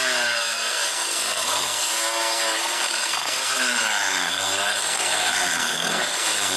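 Power saw cutting wood, its motor pitch repeatedly dipping and climbing back.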